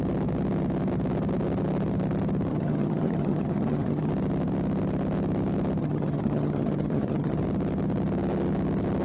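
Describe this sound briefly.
Floatplane engine and propeller running steadily in cruise, heard from inside the cabin as an unchanging drone with a hiss of rushing air.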